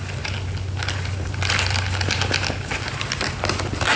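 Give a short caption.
Hands handling feathers and plastic zip pouches over a tray of slime: scattered bouts of rustling, crinkling and scraping.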